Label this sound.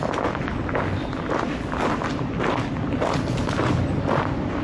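footsteps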